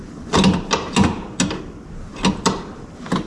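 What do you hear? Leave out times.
Irregular clicks and knocks with rustling, from a wrench and hands fishing behind a pickup truck's rear seat back for the seat's factory release pin.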